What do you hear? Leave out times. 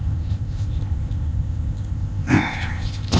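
A socket wrench ratcheting in short bursts of rapid clicks as the jack's mounting bolts are snugged down by hand, with no torque wrench, over a steady low hum.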